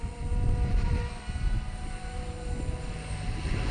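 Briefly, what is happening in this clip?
Align T-Rex 500 electric RC helicopter flying at a distance, its motor and rotor making a steady whine that drifts slightly in pitch.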